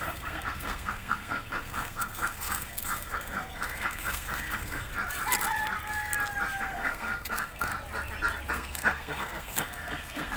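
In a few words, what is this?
rooster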